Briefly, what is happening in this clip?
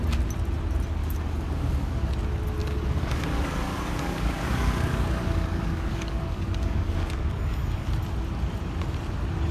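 Street traffic.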